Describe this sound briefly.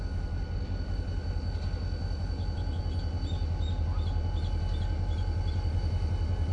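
Diesel freight locomotive in Rumo livery running under load with a low rhythmic throb, growing steadily louder as it draws close and passes below.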